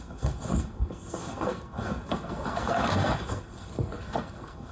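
Rummaging through a cardboard box of loose tools and parts: light knocks, clicks and rustling as items are shifted, with a louder burst of handling about three seconds in.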